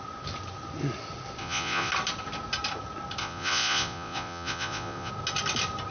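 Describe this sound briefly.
A hand chain fall (chain hoist) being worked in short bursts of ratcheting clicks.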